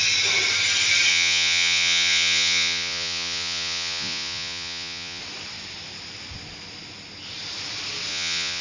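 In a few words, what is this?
hiss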